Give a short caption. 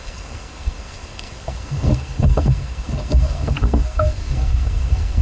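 Low rumbling on a trail camera's microphone.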